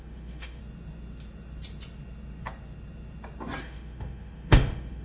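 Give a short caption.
Garlic cloves being peeled by hand: dry papery skins crackling and ticking, broken by several sharp knocks and taps, a few of them heavier thuds, over a steady low hum.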